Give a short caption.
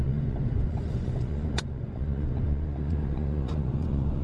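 Steady low rumble of engine and road noise heard from inside the cabin of a moving car.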